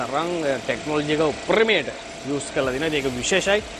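A man talking throughout, over a faint steady hum.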